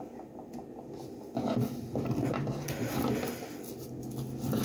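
Tarot cards being handled on a wooden table: the deck is picked up and worked in the hands, giving soft scrapes and light taps that start about one and a half seconds in.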